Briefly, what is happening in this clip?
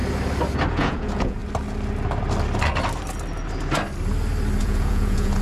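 A tow truck's engine idles steadily.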